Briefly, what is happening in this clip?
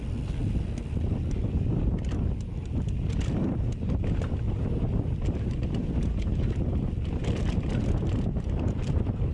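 Wind noise buffeting an action camera's microphone on a mountain bike riding down dirt singletrack, with tyre noise on the dirt and scattered clicks and rattles from the bike over bumps.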